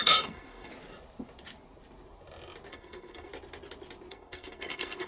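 A small steel part from a Singer 201K's rotating-hook assembly clinks once, sharply, as it is set down on the wooden cabinet. Near the end comes a quick run of light metal clicks and scratches as fingers work in the hook and bobbin-carrier area.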